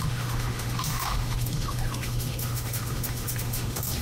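Scattered light clicks and taps over a steady low hum, with a sharp knock right at the start.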